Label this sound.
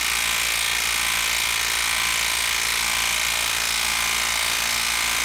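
impact driver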